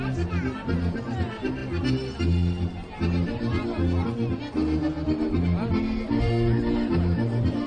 M.Lampis: Cabras - The Bottarga festival